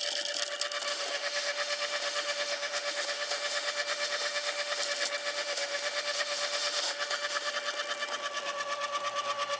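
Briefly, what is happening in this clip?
Electric burr coffee grinder running continuously, its motor giving a steady whine with a rapid, even chattering pulse.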